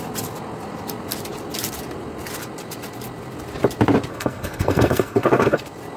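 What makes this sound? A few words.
dough scraper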